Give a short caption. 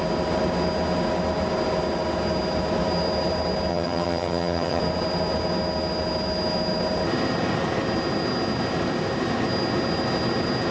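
Helicopter heard from inside the cabin: steady engine and rotor noise with a high, even whine.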